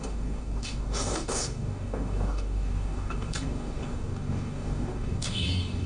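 Eating sounds of fingers squishing and tearing chicken pieces in thick masala curry gravy, with a few short wet bursts and clicks, the loudest about a second in.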